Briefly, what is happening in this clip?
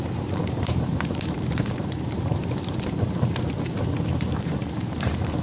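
Wood fire burning: a steady low rumble with irregular sharp crackles and pops from the burning firewood.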